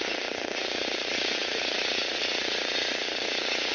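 Small electric gear motor and plastic gear train of a motorised Lego Technic robot running steadily as it drives along, a continuous mechanical whir of meshing gears.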